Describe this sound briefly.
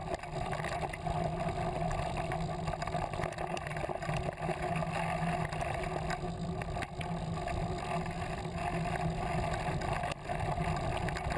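Continuous rumble and rattle of a mountain bike with little suspension rolling down a gravel fire road, picked up by a camera mounted on its handlebars, with many small knocks from the rough surface.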